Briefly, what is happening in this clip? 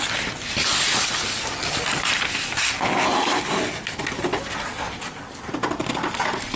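Scissors cutting through stiff brown pattern paper: a long run of quick snips and crackling paper, with short pauses between cuts.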